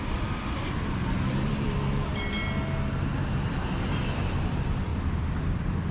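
Steady road traffic noise from cars on an adjacent busy road. A low engine hum strengthens through the middle few seconds.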